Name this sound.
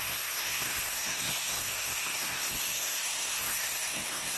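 angle grinder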